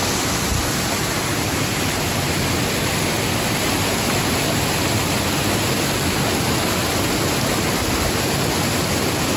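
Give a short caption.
Small mountain stream rushing over rocks.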